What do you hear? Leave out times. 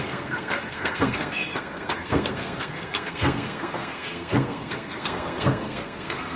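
Sheet-metal factory machinery running, with mechanical punch presses stamping.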